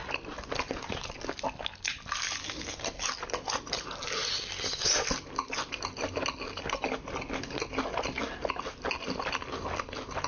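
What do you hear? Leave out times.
Close-miked eating of Kyochon Honey Combo fried chicken: many crisp crunches as the coated chicken is bitten, mixed with wet chewing.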